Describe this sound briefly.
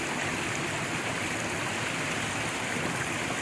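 Mountain stream rushing steadily, with a couple of small clicks.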